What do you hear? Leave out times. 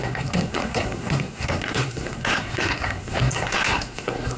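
Plastic top cover of a Poulan P3314 chainsaw being unscrewed and lifted off.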